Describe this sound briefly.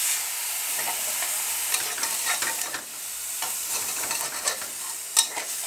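Minced pork and red curry paste sizzling in oil in a wok, stirred and scraped with a metal spatula.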